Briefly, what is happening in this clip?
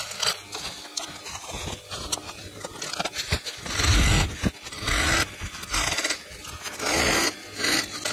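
Fabric rustling and sliding over a work table as it is smoothed and pulled by hand, in irregular swishes.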